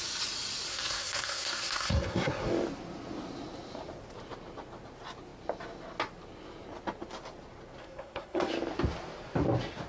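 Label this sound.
spray can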